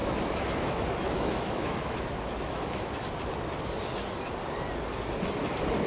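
Surf breaking and washing over shore rocks, with a steady low rumble of wind on the microphone, and a spinning reel being cranked.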